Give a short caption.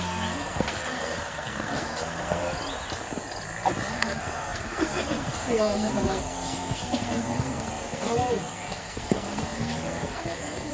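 Indistinct voices of people talking some way off, with footsteps on a paved path.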